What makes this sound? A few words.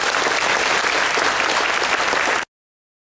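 applause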